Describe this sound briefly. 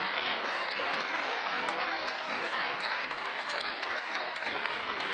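Audience applauding, a dense, steady clapping that keeps up without a break.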